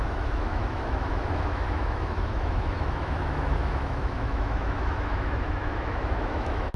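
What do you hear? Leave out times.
Diesel locomotive engines running in a rail yard, a steady low rumble.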